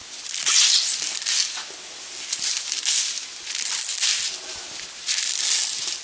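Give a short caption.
A soft fluffy brush or pad brushed close against the microphone in irregular strokes: a string of short, airy swishes.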